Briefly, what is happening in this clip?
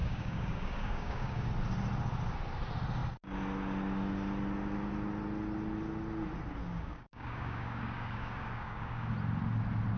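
Road noise from inside a moving car, broken by two abrupt edits.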